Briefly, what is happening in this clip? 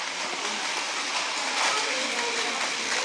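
Motorized toy trains running on plastic track.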